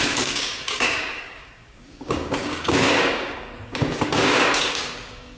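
Neale's ball token instrument, a railway single-line signalling machine, worked by hand: five or six loud metal clanks as its slides and drawer are moved, each ringing on briefly in the steel case.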